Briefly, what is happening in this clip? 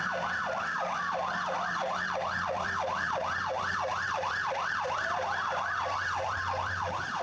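Fire service vehicle sirens sounding over a low engine hum.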